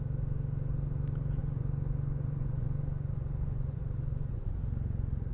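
Royal Enfield Classic 350's single-cylinder engine running steadily under way, its exhaust note dropping lower about four and a half seconds in.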